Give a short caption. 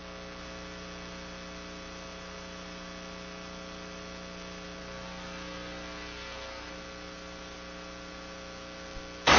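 Steady electrical mains hum: a constant low hum with a stack of higher buzzing overtones, unchanging throughout.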